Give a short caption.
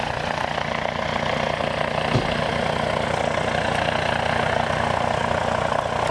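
Air ambulance helicopter flying, its rotor and turbine engine making a steady drone with a fast, regular rotor beat.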